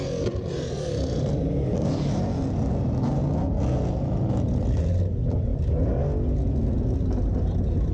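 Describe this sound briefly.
Several car engines idling and revving at low speed.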